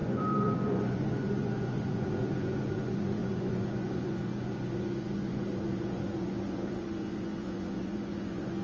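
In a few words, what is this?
reversing alarm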